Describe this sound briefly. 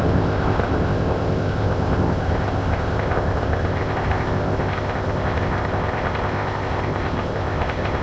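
Geiger HPD20 electric motor driving the trike's pusher propeller in flight, a steady loud propeller drone with a faint high motor whine, mixed with wind rush.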